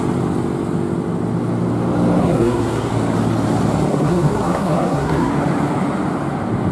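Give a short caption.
Road traffic: a steady stream of motor scooters and cars passing on a two-lane road. Their engine notes rise and fall one after another as each vehicle goes by.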